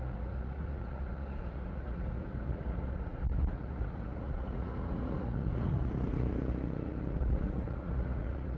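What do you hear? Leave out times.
Motorcycle riding at road speed: steady engine drone mixed with wind and road rumble on the bike-mounted microphone, with passing traffic around.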